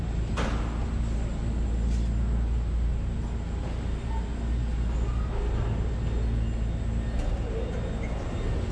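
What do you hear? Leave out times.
A steady low mechanical rumble and hum.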